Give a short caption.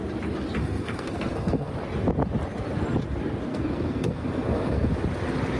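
A vehicle engine idling, with scattered knocks and clatter of wooden planks being stacked onto a car's roof rack.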